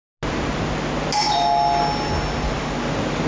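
A two-note ding-dong chime, a higher note followed at once by a lower one, rings out about a second in and dies away over faint room sound.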